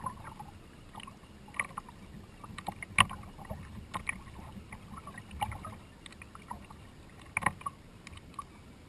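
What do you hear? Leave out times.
Choppy water slapping and lapping against a kayak's hull in irregular sharp knocks, over a low steady rumble.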